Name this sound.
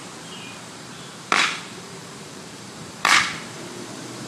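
wooden sword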